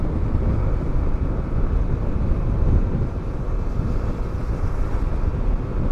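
Steady wind rush and low rumble on the microphone of a motorcycle being ridden at speed, with engine and road noise mixed in.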